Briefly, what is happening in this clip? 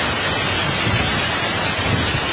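Fast, muddy floodwater rushing across a road as a turbulent torrent: a steady, loud rush of water.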